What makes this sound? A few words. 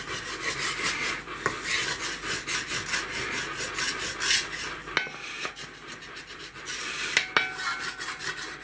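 spatula scraping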